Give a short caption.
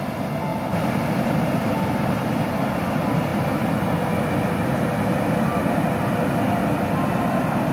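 Water pouring over a low concrete dam spillway into the river below.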